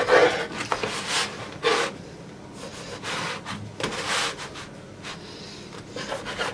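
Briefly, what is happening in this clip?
Kitchen knife sawing through crusty baked pide flatbread on a bamboo cutting board, in short irregular strokes with brief pauses: the crust crackling and the blade scraping the wood.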